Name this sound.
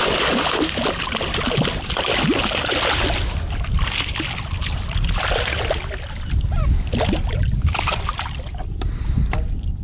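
fish splashing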